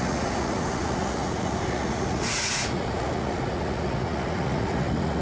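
Metra diesel passenger locomotive No. 86 pulling slowly into a station, its engine running steadily over the rumble of wheels on rail. A brief hiss about halfway through.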